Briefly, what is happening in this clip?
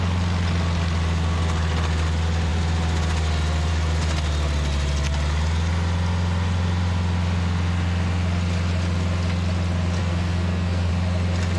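Rayco RG50 stump grinder's engine running steadily.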